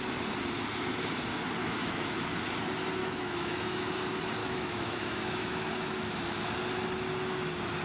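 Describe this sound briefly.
Tractors (Deutz-Fahr Agrotron and New Holland TM155) running under load as they pull Massey Ferguson 185 square balers through barley straw. There is a steady engine and machinery drone with a constant whining tone that dips briefly now and then.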